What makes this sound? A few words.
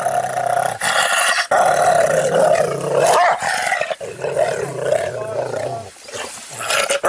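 dog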